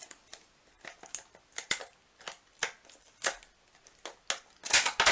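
Clear plastic packaging crinkling and clicking as it is handled and pried open by hand, with a run of short crackles and a louder burst of crackling about five seconds in.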